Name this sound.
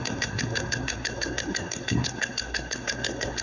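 egg timer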